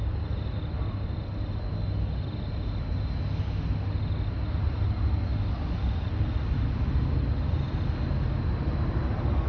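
Diesel-electric freight locomotives (Pacific National NR and AN class) working a train as it approaches: a deep, steady engine rumble that grows gradually louder as the train draws closer.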